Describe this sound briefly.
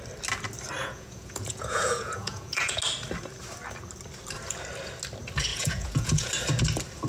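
Metal kitchen tongs clinking and clicking against a ceramic bowl as spaghetti and shrimp are lifted out, in scattered short clicks.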